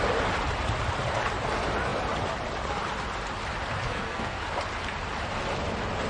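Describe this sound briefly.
Black Sea surf washing and breaking among the boulders of a rocky shore: a continuous rush of water that swells and eases with each wave.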